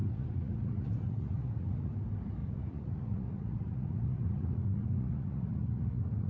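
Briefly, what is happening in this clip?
A steady low hum.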